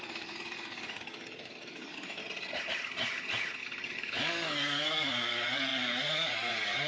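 Two-stroke chainsaw running at idle, then throttled up about four seconds in. It runs loud and fast, its pitch dipping and recovering as the chain cuts into the oak.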